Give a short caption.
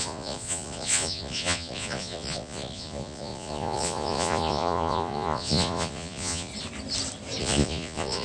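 A young leaf monkey scrambling on a woven reed hammock and a mat: scattered rustles and light knocks, irregular throughout.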